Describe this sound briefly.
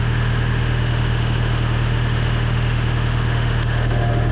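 Three-cylinder inboard marine diesel engine running steadily, heard up close through its opened compartment hatch.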